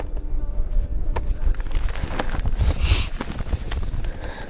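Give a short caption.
Wind rumbling on the microphone, with scattered light clicks and scuffs.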